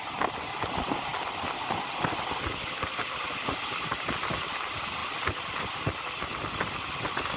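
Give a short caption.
Passenger carriage of a diesel-hauled train running along the track, heard at an open door: steady rail noise with many short rattling knocks from the wheels, and rushing air.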